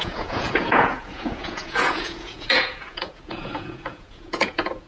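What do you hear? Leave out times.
Scattered clicks, taps and rustles of hands fitting a trim/tilt hydraulic hose into a sterndrive gimbal housing.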